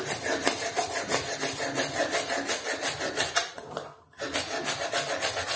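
Kitchen knife slicing small green peppers on a cutting board in quick, even strokes, several a second, pausing briefly a little past halfway.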